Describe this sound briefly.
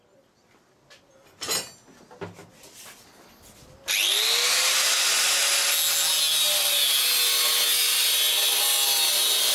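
Angle grinder with a thin cutting disc cutting through the steel bar of a forged axe head.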